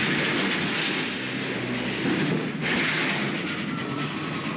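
Linde electric ride-on pallet truck driving over a truck trailer's floor: a loud, steady rumble of its wheels. Near the end a thin whine falls in pitch as it slows.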